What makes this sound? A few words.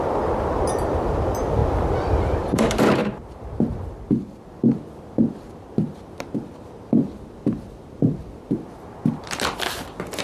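knocks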